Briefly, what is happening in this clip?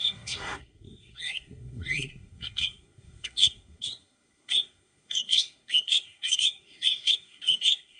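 Javan myna calling and chattering.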